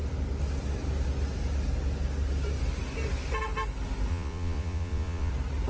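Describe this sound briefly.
Truck engine running steadily with road noise inside the cab while driving.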